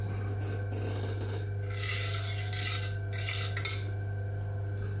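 Flat brush stirring thick black slip in a plastic tub, scraping against the sides in short scratchy bursts about two seconds in and again around three and a half seconds.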